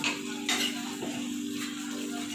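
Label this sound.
stirring spatula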